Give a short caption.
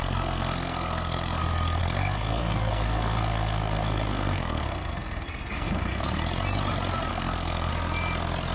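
Swaraj 855 FE tractor's three-cylinder diesel engine running hard under load as it pulls a heavily loaded trailer through mud, its pitch rising and falling.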